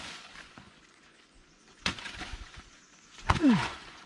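Machete chopping into a green banana stalk: a lighter chop about two seconds in, then a louder one about a second and a half later.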